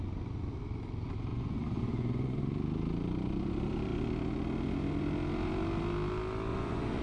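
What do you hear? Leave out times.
Suzuki DR-Z400SM single-cylinder engine running on the road under a rush of riding wind.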